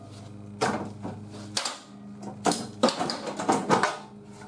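Sheet-metal rocker panel clanking, rattling and scraping as it is handled and taken off its clamps, in a run of sharp clacks from about half a second in. A steady low hum stops about one and a half seconds in.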